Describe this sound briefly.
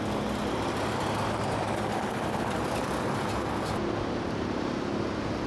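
City street traffic: car engines running, with vehicles passing and the noise swelling louder a few times.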